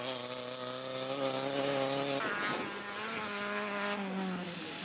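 Rally car engine held at high revs at a steady pitch, loud, until it cuts off abruptly about two and a half seconds in. A second rally car's engine follows, quieter, its pitch slowly falling before picking up again near the end.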